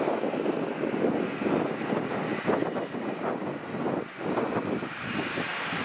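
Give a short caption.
Boeing 737-800's twin CFM56 jet engines running at low thrust as the airliner taxis and lines up on the runway: a steady rushing jet noise.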